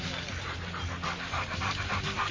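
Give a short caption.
Hunting dog panting quickly and evenly at close range.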